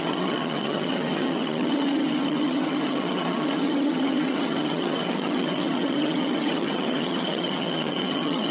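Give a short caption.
Cotton waste recycling machinery running: electric motors, a duct blower and belt-driven rollers make a loud, steady whir with a constant high whine and a lower hum that comes and goes.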